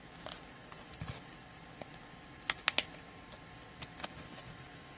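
Hands handling a trading card in a clear hard-plastic holder: a scatter of faint clicks and taps, with three sharp clicks in quick succession a little before halfway.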